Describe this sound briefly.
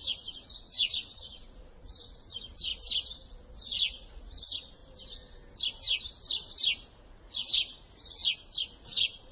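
House sparrow chirping.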